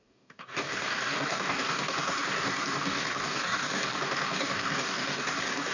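Battery-powered Sew Cool toy felting sewing machine running, its threadless needles punching in a fast, even chatter that starts about half a second in and stops suddenly near the end. It is working on regular woven fabric, which it only punches holes in and does not felt together.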